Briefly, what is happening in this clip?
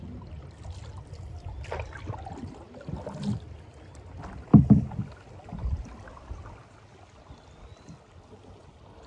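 Canoe paddling.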